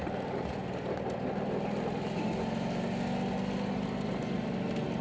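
Car engine running steadily under load while driving over a rough dirt track, heard from inside the cabin, its note rising a little about halfway through.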